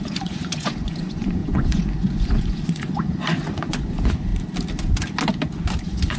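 Water splashing and lapping around a small fishing boat, with scattered short splashes and knocks over a steady low rumble.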